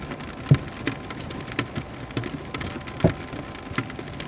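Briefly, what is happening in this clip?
Rain.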